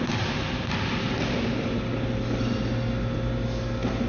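A basketball bouncing twice on a hardwood gym floor within the first second, over a steady hum and the murmur of a large gymnasium.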